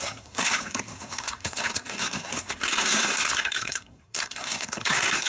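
Small hard plastic toys and action figures clattering and rattling against each other as a hand rummages through a cardboard box full of them. The rattling comes in two stretches, with a brief pause a little after three and a half seconds in.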